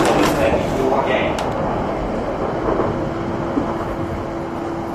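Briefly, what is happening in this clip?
Running noise inside a Joetsu Shinkansen car slowing on the approach to its terminus: a steady rumble and rush of the train on the track.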